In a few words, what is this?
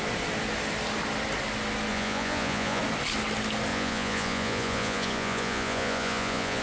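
mechanical hum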